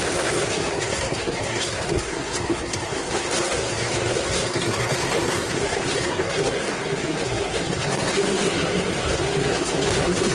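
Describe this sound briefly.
1995 Schwinn Classic Cruiser bicycle being ridden, heard through its bike-mounted camera: a continuous rattle and rolling noise from the tyres and frame on a concrete path.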